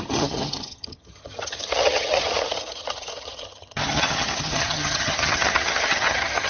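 Hard scrap plastic flakes clattering and rattling as they are shaken and poured out of a grinder jar. About three and a half seconds in, a blender starts grinding the plastic, a steady, dense clatter that is the loudest part and cuts off abruptly near the end.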